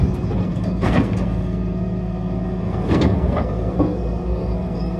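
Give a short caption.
Dennis Phoenix refuse truck running steadily while its rear compactor packs a load, with repeated sharp cracks and snaps of timber slats breaking under the packer.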